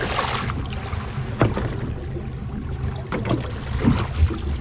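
Grey whale blowing at the surface beside the boat: a loud rushing whoosh lasting about half a second near the end. Under it, water sloshes and laps against the panga's hull with wind rumble on the microphone.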